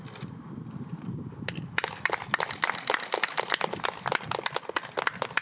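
Small audience applauding, scattered hand claps that thicken into steady clapping about one and a half seconds in.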